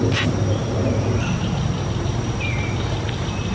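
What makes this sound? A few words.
zip tie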